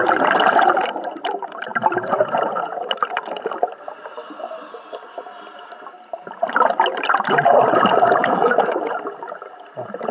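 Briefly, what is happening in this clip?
Scuba diver breathing underwater through a regulator.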